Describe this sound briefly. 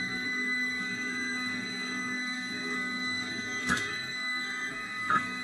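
Undamped NEMA 17 Z-axis stepper motor of a Wanhao Duplicator 6 3D printer driving the build plate up: a steady buzz made of several fixed high tones, the usual stepper motor sound.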